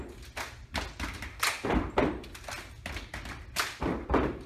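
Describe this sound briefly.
Dancers' feet stepping and stomping on a carpeted floor: a quick, uneven series of thumps and taps.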